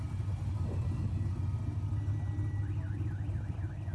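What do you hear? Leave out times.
A car alarm cycling through its tones: fast repeated chirps.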